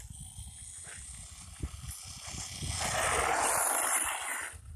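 Electric 1/16 Cheerwing Rocket 4x4 RC short course truck driving: a high motor whine and tyre noise over the ground that swell loudly about two and a half seconds in, drop away briefly, then surge again near the end.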